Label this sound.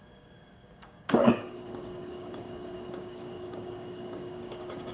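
metal lathe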